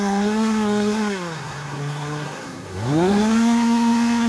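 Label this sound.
chainsaw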